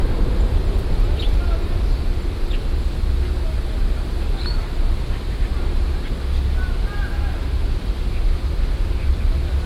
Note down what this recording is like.
Landing, birds sound, traffic sound, Near the airport